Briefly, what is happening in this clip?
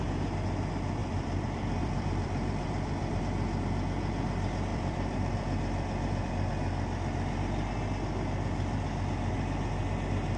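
Self-loading log truck's diesel engine running steadily, powering its hydraulic knuckle-boom loader as it lifts logs off the load.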